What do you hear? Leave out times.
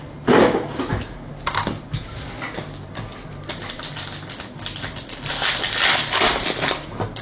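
A box of trading cards being opened and its packs and cards handled by hand on a table: irregular clicks and taps of cardboard and cards set down.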